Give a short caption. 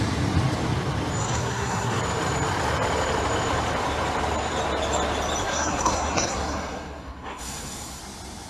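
Class 153 diesel railcar pulling into a station platform: a loud rumble of wheels and underfloor diesel engine.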